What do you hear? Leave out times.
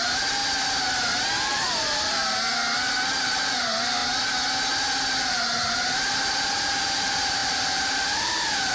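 FPV drone's electric motors and propellers whining, heard close from the onboard camera, the pitch wavering up and down with the throttle as it flies.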